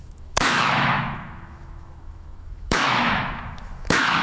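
Three gunshots, about 0.4, 2.7 and 3.9 seconds in, each echoing away over about a second.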